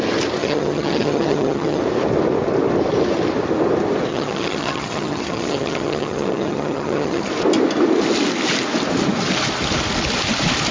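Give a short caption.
Wind buffeting the microphone over the steady wash of sea against a small fishing boat's hull at sea.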